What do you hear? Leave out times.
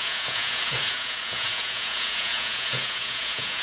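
Bitter gourd and tomatoes frying in a non-stick wok with a steady sizzle, while a wooden spatula stirs them and knocks against the pan now and then.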